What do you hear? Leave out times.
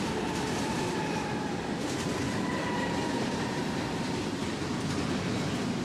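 Norfolk Southern double-stack intermodal freight train passing close by: a loud, steady rumble of steel wheels on rail with a rhythmic clickety-clack of wheels over rail joints.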